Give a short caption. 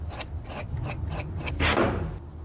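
Sandpaper rubbing back and forth on a wooden knife handle clamped in a vise.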